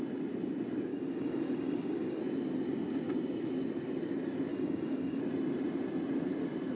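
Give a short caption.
Propane-fired backyard foundry furnace burner running with a steady low roar.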